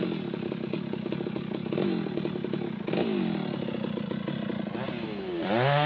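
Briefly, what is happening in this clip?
Stihl MS 660 two-stroke chainsaw running at low speed.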